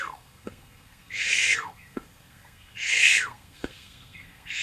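Breathy whispered mouth sounds, a soft blown 'hoo' with a falling pitch, repeated four times about every second and a half, with faint clicks in between.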